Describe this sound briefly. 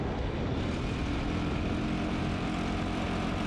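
Arctic Cat ATV engine running as the quad rides along a gravel trail, under a steady rush of wind and tyre noise. The engine's pitched note comes up more strongly several times as the rider accelerates.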